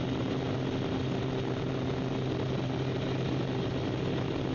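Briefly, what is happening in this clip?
Propeller engine of a skydiving jump plane, heard from inside the cabin as a loud, steady drone. Its hum holds a few constant low tones over a rush of noise, with no change in pitch.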